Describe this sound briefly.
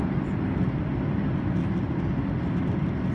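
Steady low roar inside the cabin of a Boeing 737-800 in flight on descent: engine and airflow noise heard from a seat over the wing.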